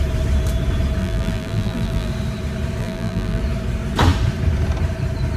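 A small boat's motor running steadily: a low rumble with a steady hum. A single sharp knock comes about three and a half seconds in.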